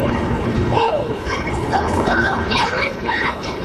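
Young children calling out and squealing in high voices, over a steady low rumble.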